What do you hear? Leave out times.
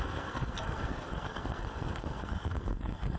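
Twin 70 mm electric ducted fans of an E-flite Su-30 model jet running with a loud rushing whine.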